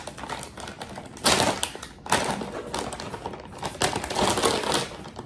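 Crinkling and rustling of a plastic food pouch being pulled open by hand, in irregular bursts of crackle, several of them louder than the rest.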